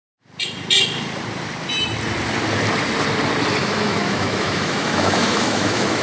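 Flooded town street: a short vehicle-horn toot about a second in and another brief toot near two seconds, over a steady rushing noise of moving water and traffic, after a brief silence at the start.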